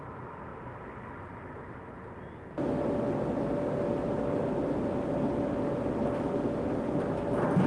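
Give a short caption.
Steady background rumble and hiss with a few low held hums, fading slowly.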